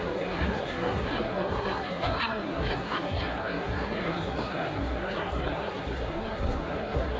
cologne, apostelnstrasse, gloria, konzertbesucher - koeln, apostelnstrasse, gloria, konzertbesucher
aufkochende publikumshysterie vor konzertbeginn anlaäslich der c/o pop 2008
soundmap nrw:
social ambiences, topographic field recordings